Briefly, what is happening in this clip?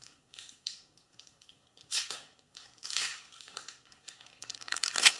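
Foil wrapper of a Magic: The Gathering booster pack being torn open by hand.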